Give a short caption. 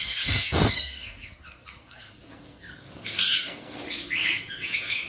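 Caged lories calling with rapid, high-pitched squawking chatter that goes on almost without a break.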